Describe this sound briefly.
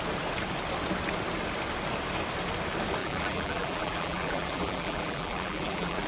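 Steady rain falling on a roof, an even wash of many small drop hits.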